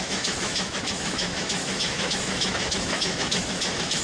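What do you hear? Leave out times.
Railway carriage riding on a moving train, heard from the carriage window: wheels clicking over rail joints in a quick, regular clickety-clack over the running noise.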